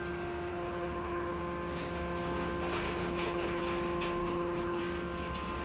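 Hydraulic scrap metal baler's power unit running, a steady mechanical hum with several constant whining tones over a low rumble, with a short metallic clatter about halfway through.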